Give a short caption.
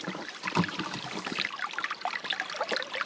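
Shallow stream trickling and babbling over rocks.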